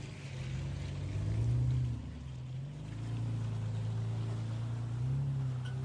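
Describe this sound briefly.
Pickup truck engine working on an off-road trail, its pitch rising and falling with the throttle.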